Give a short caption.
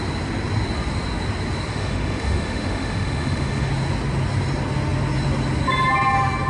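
A light rail train running along its track, heard from inside the car.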